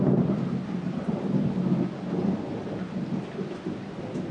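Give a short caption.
Thunder from a nighttime thunderstorm.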